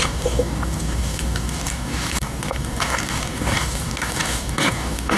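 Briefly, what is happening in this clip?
A pan of shrimp curry simmering over a wood fire.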